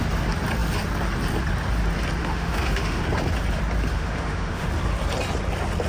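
4x4 off-roader driving slowly down a rough track: steady low engine rumble with sharp knocks and rattles from bumps, the loudest about two and a half seconds in.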